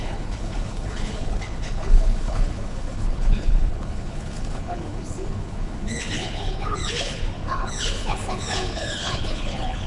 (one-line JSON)
{"date": "2011-06-04 06:40:00", "description": "Brussels, Rue Capouillet, a Bumblebee.", "latitude": "50.83", "longitude": "4.35", "altitude": "66", "timezone": "Europe/Brussels"}